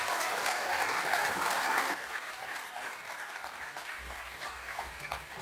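Audience applauding, full for about two seconds, then thinning to scattered claps that die away.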